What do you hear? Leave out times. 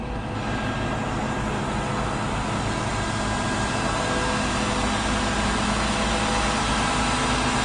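Zoomlion 70-metre truck-mounted concrete pump with its truck engine running steadily to drive the hydraulics while the boom unfolds. A steady low engine hum carries a steady higher whine above it.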